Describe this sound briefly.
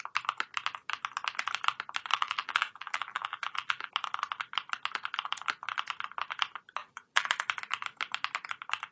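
Fast, continuous typing on a Prophet custom 60% mechanical keyboard with ThicThock Konpeitou linear switches, lubed with Krytox 205g0 and filmed, on a nylon plate. A dense stream of keystroke clacks, broken by a few brief pauses.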